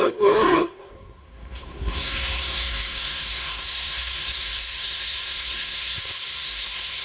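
Steam locomotive whistle giving two short toots right at the start. After a brief lull, a loud steady hiss of escaping steam begins about two seconds in and carries on, with a few short puffs near the end.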